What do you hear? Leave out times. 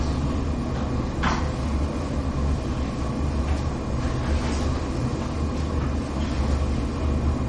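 Steady low hum of room noise.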